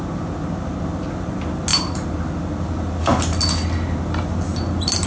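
A few light clinks and taps of brush and tool handles against small glass paint jars: one about one and a half seconds in, then a cluster near the end. A low steady hum runs underneath.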